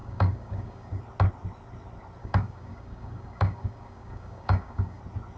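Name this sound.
computer mouse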